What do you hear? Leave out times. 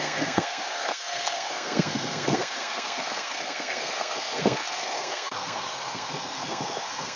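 Wood lathe running with sandpaper pressed against the spinning wooden cup.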